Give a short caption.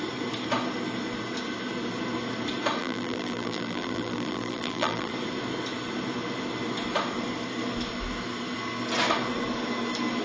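Gallmeyer & Livingston No. 35 surface grinder running under power, with a steady hum from its motor and hydraulics.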